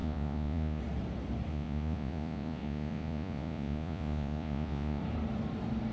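Steady low rumble of outdoor city background noise, without distinct events.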